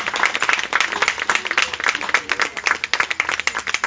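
A group of people applauding: dense, steady hand clapping.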